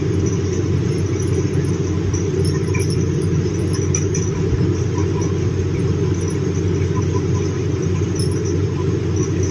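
Steady low background rumble, even and unchanging, with faint small ticks now and then.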